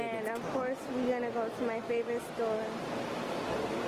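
A person's voice in short phrases for the first three seconds or so, over a steady rushing noise.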